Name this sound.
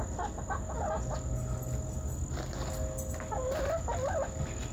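chicken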